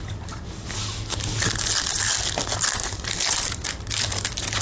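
Foil trading-card pack wrapper being torn open and crinkled by hand: a run of sharp crackles starting about a second in, loudest a little past the middle.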